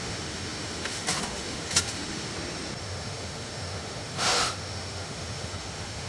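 Steady background hiss with a thin unbroken high-pitched tone, a few sharp clicks in the first half, the sharpest about one and a half seconds in, and a brief rustle about two-thirds through.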